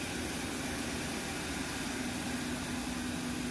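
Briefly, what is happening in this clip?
Loud, steady din of large diesel machinery running in a ship's engine room.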